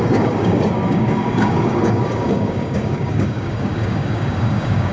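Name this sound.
rail vehicle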